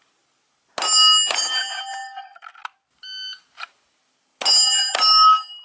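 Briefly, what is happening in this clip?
Pistol fire at a rack of 10-inch AR500 steel plates. The shots come in about nine quick strings with short pauses between them, and each hit sets the plates ringing with a bell-like clang.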